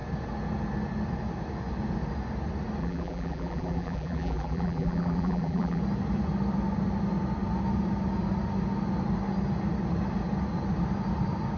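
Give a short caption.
Nishitetsu electric train running along the track, heard from the cab.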